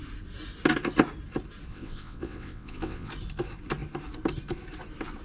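Light clicks and taps of a screwdriver and fingers handling a hollow plastic weather-station housing. There is a knock at the start and a louder pair of clicks about a second in.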